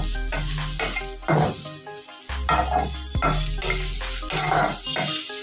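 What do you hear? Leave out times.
Spatula scraping and stirring chopped onions, garlic and green chillies frying in hot oil in a kadai, with the oil sizzling.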